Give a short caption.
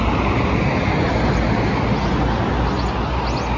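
Small waves washing onto a sandy beach.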